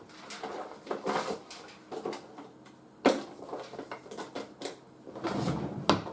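Scattered light knocks and rustling, with two sharp clicks about three seconds in and near the end: someone rummaging for a marker pen.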